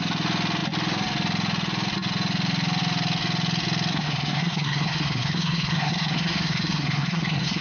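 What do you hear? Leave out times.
Single-cylinder engine of a two-wheel walk-behind tractor running steadily at idle.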